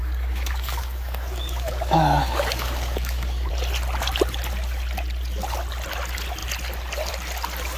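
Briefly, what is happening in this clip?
Shallow lake water lapping and trickling over pebbles and sand at the shoreline.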